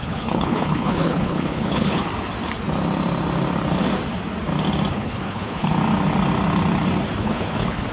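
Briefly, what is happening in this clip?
Steady road traffic noise in the background.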